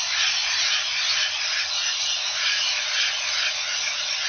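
Can of Gaps and Cracks expanding spray foam spraying in a steady hiss as the rest of the can is emptied, with a faint, rapid sputter under the hiss.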